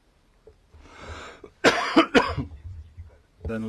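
A person coughing, a short burst of two or three loud coughs about two seconds in, followed near the end by a voice starting to speak.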